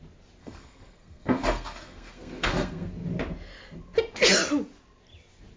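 A woman's sneeze fit, set off by tickling inside her nostril with a rolled paper: several short sharp bursts of breath and nose sound, the loudest and sharpest a full sneeze about four and a half seconds in.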